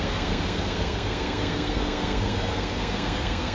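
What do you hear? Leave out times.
Steady room tone: an even hum and hiss from air conditioning or ventilation, with no clear events.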